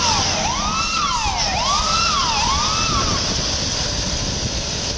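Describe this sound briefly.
Škoda 706 RTHP fire engine's diesel engine running as the truck drives off.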